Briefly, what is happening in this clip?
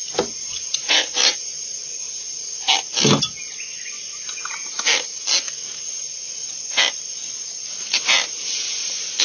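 Insects shrilling steadily in a high band, with irregular sharp knocks and taps from a caught baung catfish being handled in a fibreglass boat.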